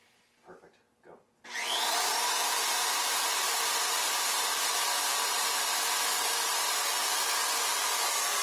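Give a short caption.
Corded electric drill boring holes through a visor mold.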